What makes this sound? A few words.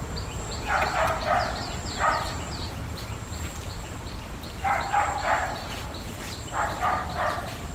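dog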